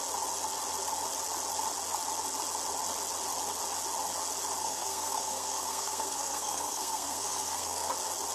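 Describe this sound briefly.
Spoked wheel spinning at an even speed, a steady mechanical whirring hiss with no change in pace, and a couple of faint ticks.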